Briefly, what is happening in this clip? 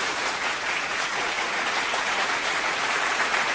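Audience applauding steadily, many hands clapping densely together.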